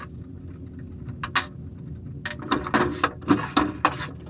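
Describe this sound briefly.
Steel-on-steel clinks, clicks and knocks from hand tools and small screws as an old bench vise is taken apart by hand, its jaw plates and screws set down on a wooden board.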